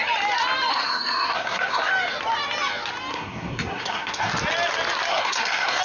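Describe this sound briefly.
Spectators at a youth baseball game shouting and cheering, many voices overlapping.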